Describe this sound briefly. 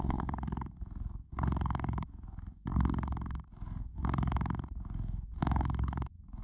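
Domestic cat purring close to the microphone.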